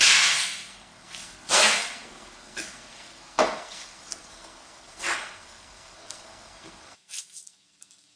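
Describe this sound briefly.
Masking tape pulled off the roll in about five sharp tearing rasps, with newspaper rustling as it is pressed down.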